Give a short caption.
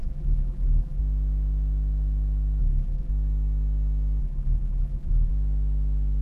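Steady low electrical hum with a row of higher overtones, unchanging throughout.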